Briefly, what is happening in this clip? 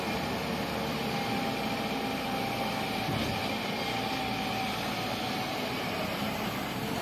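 JCB JS140 tracked excavator's diesel engine running under hydraulic load, its note rising and falling as the boom and bucket work through a dig-and-swing cycle.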